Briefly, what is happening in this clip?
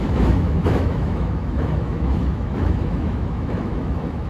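Cabin running noise of a Ueno-Tokyo Line electric commuter train at speed.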